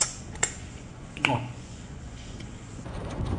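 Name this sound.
eating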